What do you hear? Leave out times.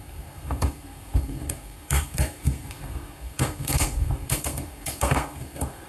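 Lock pick clicking and scraping against the pin stack inside a euro-profile cylinder lock while it is being picked under tension: light metallic clicks at an irregular pace.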